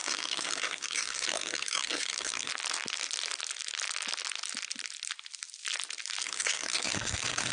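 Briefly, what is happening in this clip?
Hard plastic bubble wrap, folded in layers, being squeezed and rubbed by hand: a dense crackle of many small clicks that comes in waves.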